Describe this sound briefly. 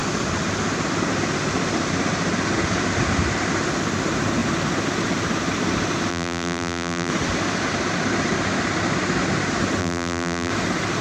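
Steady hiss of background noise at an unchanging level, with no distinct sounds in it.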